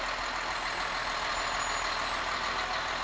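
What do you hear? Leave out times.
Big Brute self-propelled crop sprayer running steadily as it is driven out, its engine loud throughout.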